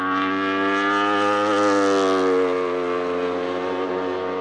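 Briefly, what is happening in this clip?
Wolf GB08 Thunder race car's Aprilia RSV4 1,000 cc V4 superbike engine accelerating hard past on track.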